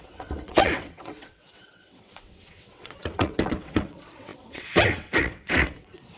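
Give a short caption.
A series of irregular knocks and thuds.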